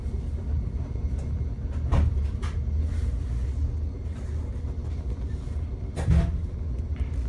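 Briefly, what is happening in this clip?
Inside a streetcar: the car's steady low rumble.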